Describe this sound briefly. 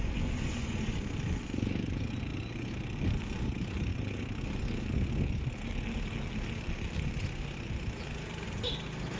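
Wind buffeting a GoPro Hero 7's microphone and tyre noise as a mountain bike rolls along a concrete road.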